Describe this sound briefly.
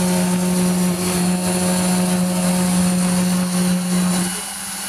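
CNC router with a Kress spindle motor engraving a wood-veneered board, running with a steady high whine. A lower hum swells louder in three long stretches as the machine works through the pattern.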